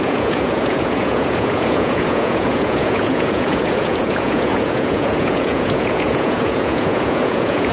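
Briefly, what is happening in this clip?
Fast-flowing river rushing over rocks: a steady, even water noise with small splashes scattered throughout.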